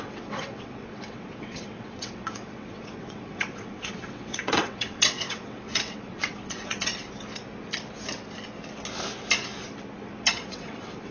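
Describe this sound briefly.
Metal chopsticks clinking and scraping against a plate and a metal pot of ramyeon, in scattered light taps.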